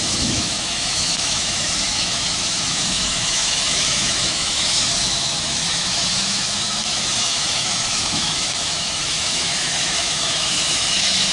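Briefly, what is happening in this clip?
Steam locomotive moving slowly tender-first, with a steady hiss of steam and a low rumble.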